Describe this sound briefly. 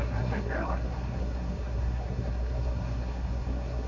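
Steady low drone of an idling semi-truck engine heard inside the cab, with faint film dialogue coming from a small screen's speaker in short snatches.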